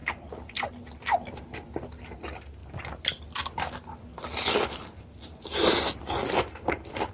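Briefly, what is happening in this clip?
Close-up eating sounds of Buldak spicy stir-fried noodles: several loud slurps, with wet chewing and mouth clicks between them.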